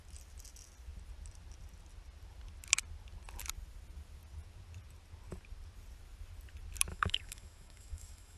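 Muffled underwater sound picked up through a GoPro's waterproof housing: a steady low rumble of water moving against the camera, with a few sharp clicks and ticks scattered through it.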